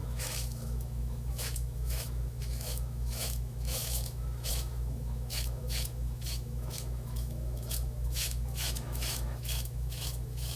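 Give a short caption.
Merkur 34G double-edge safety razor with a Wilkinson Sword blade scraping through lathered stubble in many short, crisp strokes during the first pass of a wet shave. A steady low hum runs underneath.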